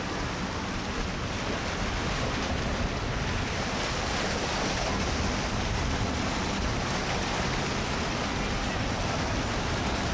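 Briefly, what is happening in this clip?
Twin outboard motors humming steadily as a center-console boat runs past at speed, with hissing spray from the hull. After a sudden cut, a steady wash of wind on the microphone, breaking surf and hull spray with a low rumble, as a sportfishing boat pushes through choppy inlet waves.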